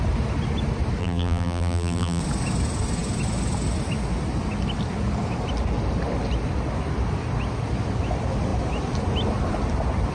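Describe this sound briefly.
Ducklings peeping: many short, high cheeps, over a steady background hiss and low rumble.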